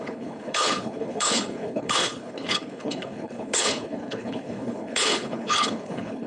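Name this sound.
hammer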